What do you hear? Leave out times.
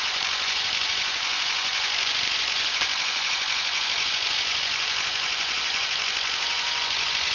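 24-volt DC brushed electric wheelchair motor driving its reduction gearbox and differential, running steadily under power on its final test with a continuous whir.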